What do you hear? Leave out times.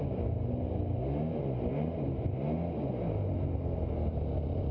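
Polaris snowmobile engine revving up and falling back again and again as the throttle is worked, the sled under load breaking a new trail through deep untracked snow.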